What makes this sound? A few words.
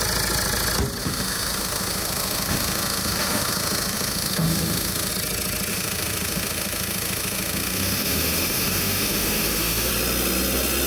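diesel engine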